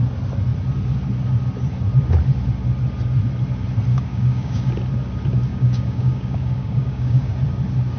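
Outboard boat motor idling, a steady low rumble.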